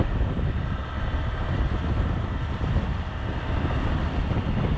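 Wind buffeting the microphone of a moving motorcycle, over the bike's engine and road noise, steady throughout.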